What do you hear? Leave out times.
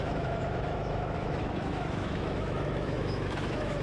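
Go-kart engine heard on board, revving up along the straights and dropping in pitch as the kart slows for corners, several times over.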